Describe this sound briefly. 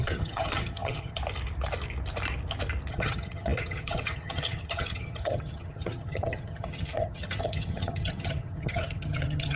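A Doberman chewing a raw pork bone with meat on it.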